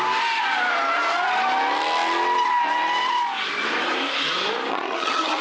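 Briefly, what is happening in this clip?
A car drifting: tyres squealing without a break, the squeal wavering up and down in pitch, with the engine revving over and over underneath.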